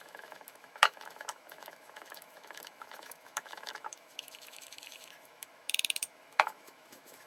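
Flour-and-water batter being stirred with a spatula in a ceramic bowl: soft scraping broken by clinks and knocks of the spatula against the bowl. The loudest is a sharp knock about a second in; just after halfway comes a quick rattle of about six taps, then one more knock.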